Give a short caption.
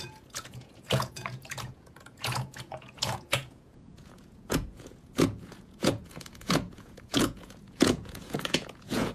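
Hands squeezing, kneading and stretching slime: a rapid, irregular string of sticky pops, clicks and crackles.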